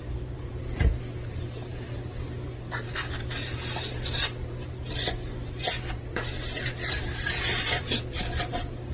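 Frozen corn starch being chewed and scraped with a metal spoon from a plastic tub: faint scratchy crunching that picks up about two and a half seconds in, with a sharp click about half a second in and a louder one about five and a half seconds in.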